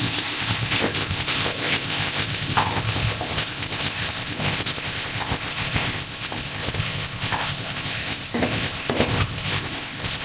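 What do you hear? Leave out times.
Whole fresh red chillies sizzling steadily in hot oil in a non-stick pan as a spatula stirs them, with scattered small pops and crackles through the hiss.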